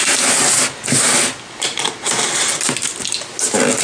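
Handling of a cardboard headphone box and a snap-off utility knife: rustling and scraping in the first second or so, then a run of small, light clicks.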